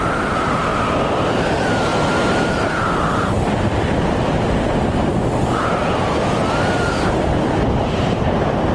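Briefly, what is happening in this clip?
Loud, steady rush of wind on the camera's microphone in wingsuit freefall.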